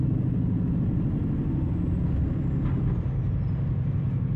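Heavy truck's diesel engine running steadily, heard from inside the cab, with the engine note easing and dropping slightly about three seconds in.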